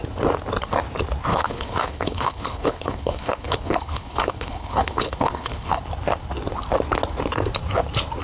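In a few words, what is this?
clay chewing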